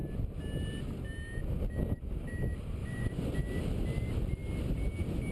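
Paragliding variometer beeping its climb tone: short beeps about twice a second whose pitch rises slowly and then eases slightly, a sign that the glider is climbing in lift. Heavy wind noise on the microphone runs underneath.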